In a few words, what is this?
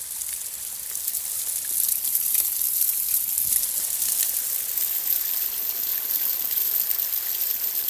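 fountain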